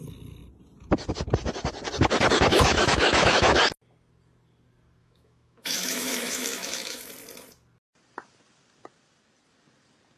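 Rushing, water-like noise in two stretches: a loud rush of about three seconds that cuts off abruptly, then a shorter one that fades out. Two small clicks follow.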